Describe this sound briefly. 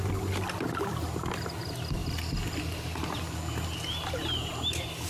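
A small 3.5 cm surface lure sputtering and splashing across the water as it is reeled in, a lure made to make noise that calls fish.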